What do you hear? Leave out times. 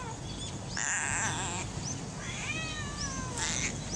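Stray tabby cat meowing over and over: short arching meows mixed with several long, wavering, drawn-out calls.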